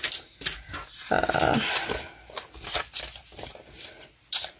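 Scissors snipping through a paper envelope, with the paper rustling and crinkling as it is handled: a string of short sharp snips and clicks, with a louder burst of rustling about one and a half seconds in.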